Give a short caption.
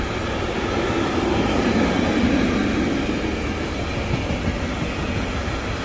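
Freight train of tank wagons rolling past on the rails.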